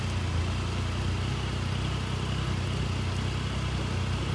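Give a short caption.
Road vehicle engines idling steadily at a closed level crossing barrier, a low, even hum that does not change.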